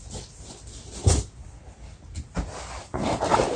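Rummaging by hand in a backpack: one sharp knock about a second in, then rustling with small clicks near the end.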